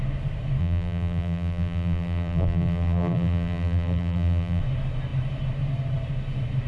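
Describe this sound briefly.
Car driving on a wet mountain highway, heard from inside the cabin: a steady low engine and road drone.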